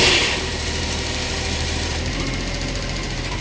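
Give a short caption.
Garbage truck engine running steadily nearby.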